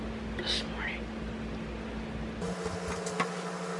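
Steady electrical hum of kitchen background, with a few light clicks and knocks near the end as a cabinet and dishes are handled.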